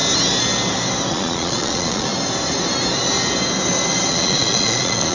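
Neheme NH320 Skywalker whoop-style mini drone's four small motors and propellers whining steadily in flight, a high-pitched whine that wavers slightly in pitch as it manoeuvres.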